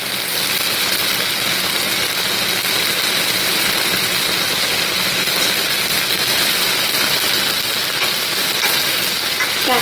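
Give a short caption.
Eggplant, minced pork and scallions sizzling steadily as they fry in a stainless steel pot, with a few faint clicks.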